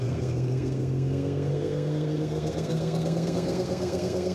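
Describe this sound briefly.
A pulling vehicle's engine running hard at full power.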